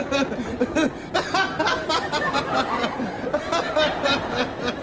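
A passenger laughing without pause, a string of short, rapid bursts of laughter.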